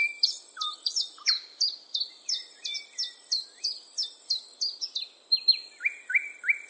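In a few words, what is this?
songbird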